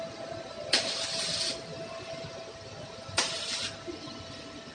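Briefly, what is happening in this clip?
Electric arc welding with a stick electrode on a metal chair frame.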